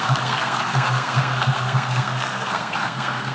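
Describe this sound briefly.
Audience applauding.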